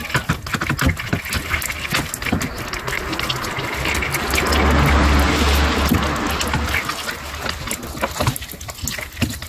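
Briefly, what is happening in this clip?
Hand tools clicking and clattering on a car battery's terminals and fittings as the battery is unbolted for removal.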